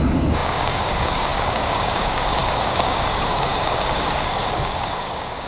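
Battered hairtail pieces deep-frying in a pot of hot oil: a dense, steady sizzle and crackle that starts under half a second in and eases slightly near the end.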